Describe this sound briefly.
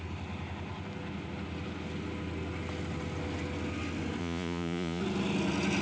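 Chinese-built diesel locomotive hauling a freight train, its engine drone growing steadily louder as it approaches.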